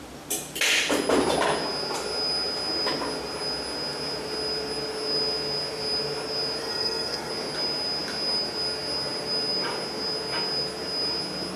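Electric stairlift running along its rail with a rider seated. There is a clunk about half a second in, then the drive gives a steady high whine over a low hum.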